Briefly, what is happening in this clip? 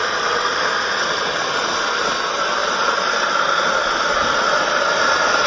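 Brushed electric motor and gear drivetrain of an Axial SCX10 II 1:10 scale RC crawler whining steadily as the truck crawls slowly over gravel.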